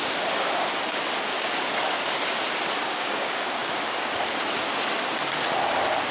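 Soft rustling and a few light clicks as loaded panniers and pack-saddle straps are handled on a pack animal, over a steady outdoor hiss.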